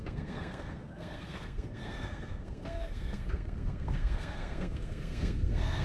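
Wind buffeting the microphone, a low uneven rumble, with faint voices in the background.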